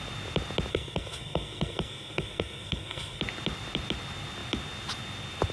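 Stylus tip tapping on a tablet's glass screen while handwriting: a run of sharp, irregular clicks, about three a second, with a short pause near the end.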